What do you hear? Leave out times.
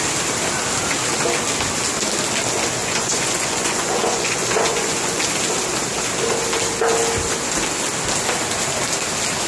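Heavy rain falling steadily, a constant hiss with scattered sharper drips landing close by.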